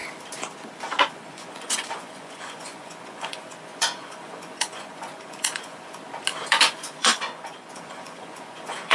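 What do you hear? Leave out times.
Metal serving spoon and ladle clinking and scraping against stainless-steel pots and a glass baking dish: scattered knocks, with a few louder clatters.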